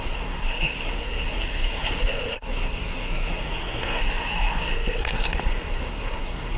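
Electric motor and propeller of a Durafly T-28 Trojan RC plane whining at full throttle, high and distant, its pitch slowly rising and falling as it passes. A sharp click sounds a little past four and a half seconds in.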